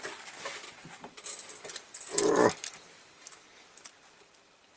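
A few light clicks and small rattles of objects being handled on a workbench, with one short whine-like vocal sound about two and a half seconds in.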